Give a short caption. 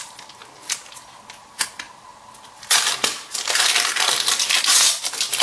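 Collectible yoyo player cards being handled and shuffled by hand.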